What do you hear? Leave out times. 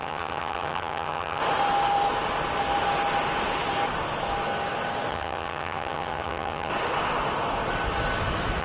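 Jet airliner engines running steadily on the ground.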